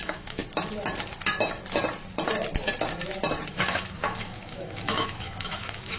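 Steel spatula scraping and clinking irregularly against a stainless steel kadai as fried rice and scrambled egg are stirred together, over a low sizzle from the hot pan.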